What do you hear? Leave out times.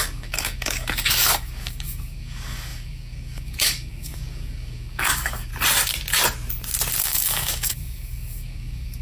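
Hands unboxing makeup: packaging rustling and tearing, with scattered short clicks and taps from boxes and a lipstick case being handled, over a faint steady hum.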